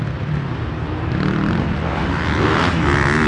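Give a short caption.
Motocross bikes racing on a dirt track, engines revving up and dropping back again and again as riders accelerate and shift.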